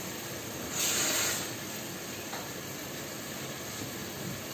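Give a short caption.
Chicken frying with spices and tomato in a pan, a steady sizzling hiss.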